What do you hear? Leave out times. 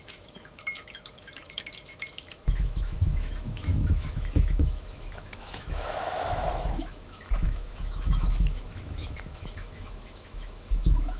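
Water dripping and trickling in a pet water fountain, many small drips and clicks.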